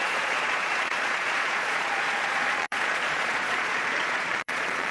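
Large crowd applauding steadily, with two very short drop-outs in the sound about two and a half and four and a half seconds in.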